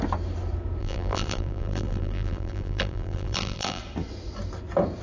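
Several separate sharp clicks and knocks of plastic and metal parts being handled and pulled on, the loudest near the end, while parts of a DEF pump filter assembly are worked loose by hand. A steady low hum runs underneath.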